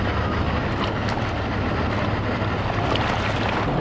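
A boat engine idling with a steady low hum, with wind on the microphone and water lapping; the hum steps slightly higher in pitch near the end.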